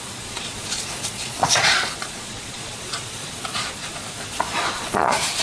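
Paper pages of a record's photo booklet being handled and turned: a few short rustles and flaps, the loudest about one and a half seconds in and again about five seconds in.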